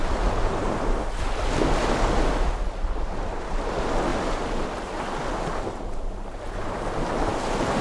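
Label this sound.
ocean waves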